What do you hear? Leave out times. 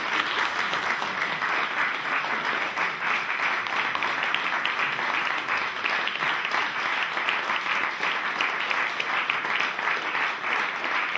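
Applause from a small seated audience, starting all at once and holding steady.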